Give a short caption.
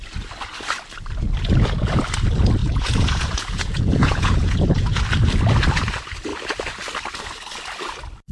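A northern pike thrashing and splashing in shallow water as it is released from a landing net.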